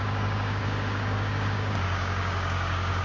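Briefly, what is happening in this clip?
Case 580K backhoe's diesel engine running steadily at idle.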